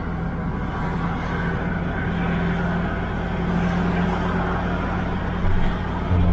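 Engine and road noise heard from inside the cab of a car towing a trailer: a steady low drone, with a few low thumps about five and a half seconds in and again near the end.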